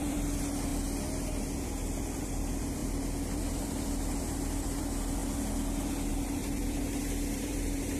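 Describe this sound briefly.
Tractor-powered paddy thresher running steadily while paddy bundles are fed through it.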